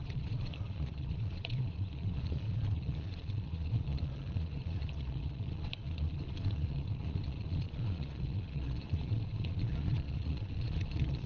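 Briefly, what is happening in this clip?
Steady low rumble of wind buffeting the microphone of a camera on a road bike while riding uphill.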